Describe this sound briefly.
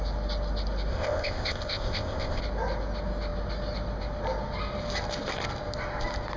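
A small dog panting close to the microphone.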